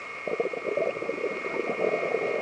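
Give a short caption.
Scuba regulator exhalations underwater.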